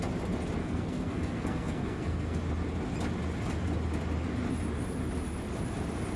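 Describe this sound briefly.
Inside the cab of a heavy road vehicle on the move: a steady low engine drone and road noise, with frequent small rattles and knocks from the cab.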